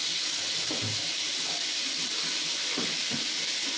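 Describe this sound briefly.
Steady hiss of water running from a kitchen tap into a sink.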